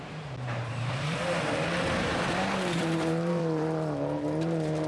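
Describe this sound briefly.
Rally cars racing on a gravel stage, engines revving hard with the pitch repeatedly climbing and dropping through gear changes.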